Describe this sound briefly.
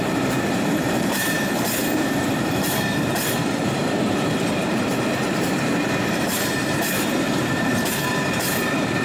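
Passenger train of České dráhy coaches rolling past: a steady rumble of wheels on rail with many sharp clacks as the wheels cross rail joints, and a faint high wheel squeal.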